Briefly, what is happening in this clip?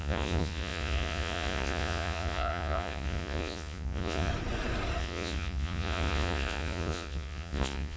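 Wind on the microphone and mountain-bike tyres rolling over a dirt trail on a fast descent, with frequent sharp clatters from the bike over bumps.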